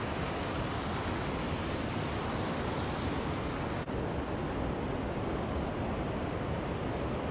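Water rushing over a river dam's spillway right beside the microphone: a loud, steady roar, briefly cut off about three and a half seconds in.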